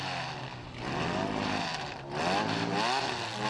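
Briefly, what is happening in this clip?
Several demolition derby cars' engines revving hard at once, their pitches rising and falling over one another as the cars drive and ram, with now and then a sharp bang of cars hitting.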